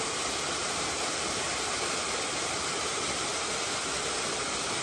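Small waterfall pouring over rock, a steady, loud rush of water heard close up.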